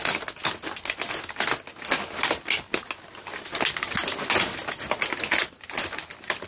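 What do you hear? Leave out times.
Cardboard and packaging crinkling and rustling in irregular bursts as a toiletry advent calendar door is pried open and the item inside is handled.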